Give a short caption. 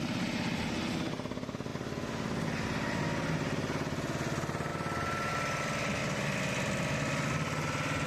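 Small vintage tractor's engine running close by with a rapid, even firing beat as the tractor drives off.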